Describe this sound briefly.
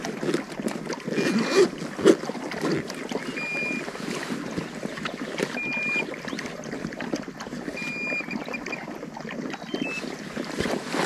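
Rustling and light knocks of a bag being handled and unpacked, over a steady outdoor hiss.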